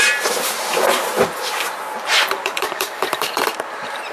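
Irregular clicks and knocks of the camera being handled and carried: a loud knock just after the start, then a quick run of sharp clicks in the second half.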